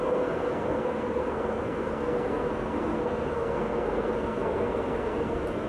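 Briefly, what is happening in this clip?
Subway train running, heard from inside the carriage.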